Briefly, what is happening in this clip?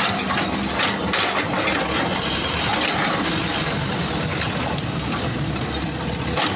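Hitachi hydraulic excavator's diesel engine running steadily under digging load, with scattered knocks and scrapes from the bucket working into soil and rocks.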